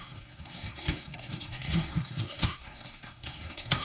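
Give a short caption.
Wire whisk beating eggs and sugar in a glass bowl: a rapid, continuous swishing and clicking of the wires against the glass, with a few sharper clinks.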